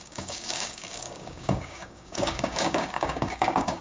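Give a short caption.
Foil wrappers of 2019 Bowman Chrome trading card packs being torn open and crinkled by hand, in irregular bursts of tearing and rustling.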